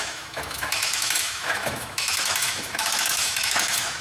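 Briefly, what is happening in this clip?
Spring-loaded retractable pressure washer hose reel ratcheting.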